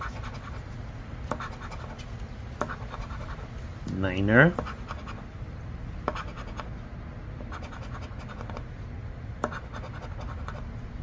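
A coin scratching the latex coating off a paper scratch-off lottery ticket in short, scattered strokes.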